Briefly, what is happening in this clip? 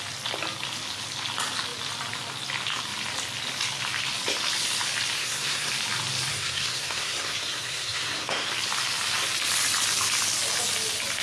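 Quail frying in hot oil: a steady sizzle with scattered crackles and a few sharper pops.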